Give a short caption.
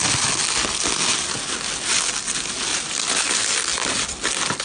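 Plastic packaging crinkling and rustling as hands unwrap cookie pouches from a cardboard box.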